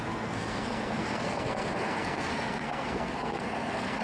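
Steady outdoor noise of wind on the microphone and traffic, with light crackles and clicks from a cardboard box being handled.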